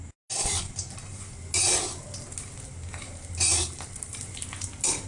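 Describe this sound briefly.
Metal spatula scraping and stirring chopped cashews and raisins frying in a little ghee in an aluminium kadai, with a light sizzle. About five separate scrapes.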